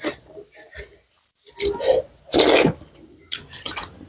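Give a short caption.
Close-miked eating by hand: wet chewing and lip-smacking on a mouthful of rice and buffalo curry.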